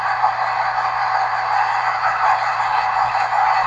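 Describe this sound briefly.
Class 201 Hastings diesel-electric multiple unit in motion, heard from inside its rear cab as a steady running noise.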